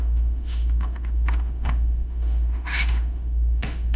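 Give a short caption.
Plastic keycaps being pressed back onto the Cherry MX Red switch stems of a Das Keyboard mechanical keyboard: irregular clicks and clacks, with short scraping rustles, over a steady low hum.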